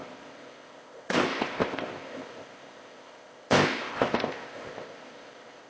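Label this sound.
fireworks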